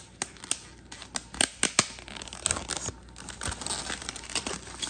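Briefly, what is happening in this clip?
Thin white paper wrapping rustling and crinkling with sharp crackles as it is pulled off a camera body.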